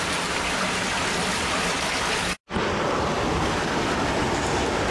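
Steady rushing noise of moving floodwater and wind, with a brief dropout to silence about two and a half seconds in.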